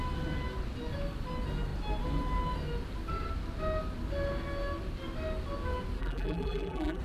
paris, les halles, passage mondetour, traditional caroussel
a traditional wooden caroussel waiting for customers in the morning
international cityscapes - social ambiences and topographic field recordings
Paris, France